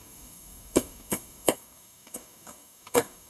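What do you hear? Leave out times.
Pen tip tapping on a touchscreen display during handwriting.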